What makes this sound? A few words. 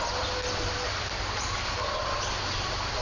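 bird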